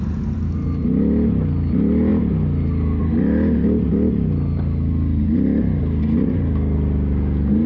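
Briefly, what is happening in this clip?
ATV engine running under throttle on a rough dirt trail, its revs rising and falling over and over.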